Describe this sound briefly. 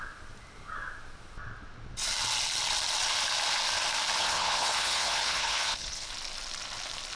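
Marinated anchovies deep-frying in hot oil in a kadai, sizzling steadily with scattered pops and crackles.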